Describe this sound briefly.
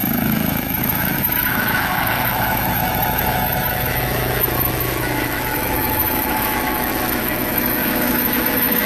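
Eurocopter EC135 air-ambulance helicopter lifting off and climbing away overhead, its turbines and main rotor at takeoff power.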